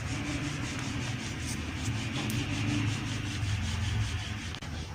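Wooden rolling pin rolling out a round of paratha dough on a floured marble countertop: a low, continuous rubbing rumble that swells slightly in the middle.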